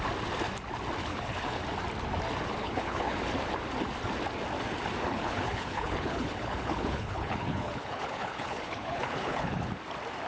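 Wind buffeting the microphone over a steady wash of shallow surf, with the splashing of feet wading through knee-deep sea water.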